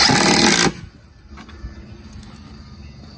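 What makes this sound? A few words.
impact driver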